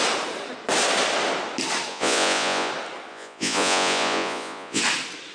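Aerial fireworks shells bursting one after another: about six sharp bangs, roughly a second apart, each followed by a hissing tail that fades away.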